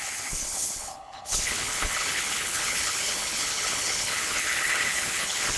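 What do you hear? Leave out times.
CNC plasma torch cutting steel plate: a loud, steady hiss of the plasma arc.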